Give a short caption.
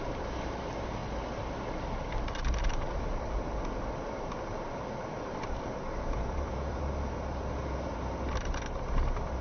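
Car driving through rain and standing water, heard from inside the cabin: a steady rushing hiss of tyres and rain.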